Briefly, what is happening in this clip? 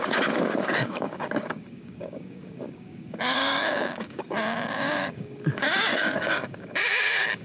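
Captured green parakeet screeching in distress as it is grabbed by hand.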